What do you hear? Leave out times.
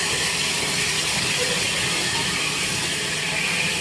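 Bulleid unrebuilt West Country Pacific steam locomotive 34007 'Wadebridge': a steady hiss of steam.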